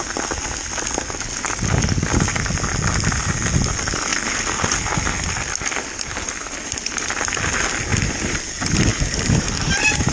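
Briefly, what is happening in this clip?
Mountain bike descending a snowy trail, heard from a helmet camera: wind buffeting the microphone in irregular rumbling gusts, with the bike knocking and rattling over bumps.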